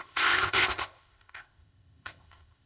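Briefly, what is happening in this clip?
Cordless impact wrench hammering on the bolts of a compact tractor's three-point hitch weight bracket.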